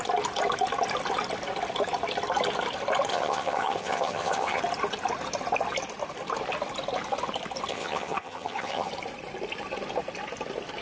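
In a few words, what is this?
stream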